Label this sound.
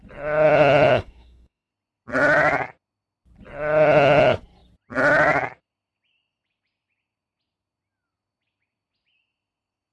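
sheep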